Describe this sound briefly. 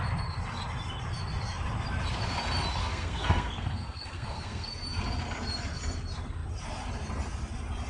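Crawler bulldozer at work: its diesel engine runs steadily under a thin, steady high squeal from the steel tracks.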